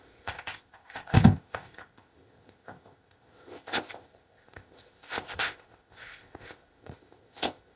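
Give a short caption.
Handling noise: scattered clicks, knocks and rustles as a small model bus is carried and set down on a wooden desk.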